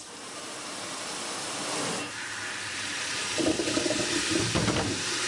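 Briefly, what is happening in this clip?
Tap water running into a glass bowl of strawberries in a stainless-steel sink, fading in and growing louder.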